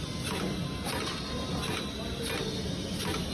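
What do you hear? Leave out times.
Pneumatic lifting piston depositor cycling as it doses batter into cake tins.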